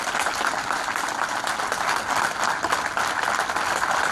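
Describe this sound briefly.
A small crowd applauding, the clapping breaking out all at once as the sign is uncovered.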